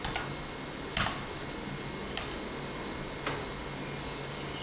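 About five sharp, isolated clicks from working a computer, the loudest a little over a second in, over a steady background hiss and low hum.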